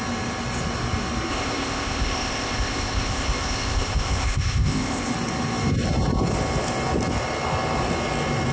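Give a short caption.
Steady low rumble of vehicle traffic.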